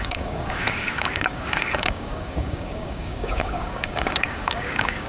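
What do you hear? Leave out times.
Audio from a camera held underwater while snorkeling: irregular sharp clicks and pops scattered over a faint water hiss.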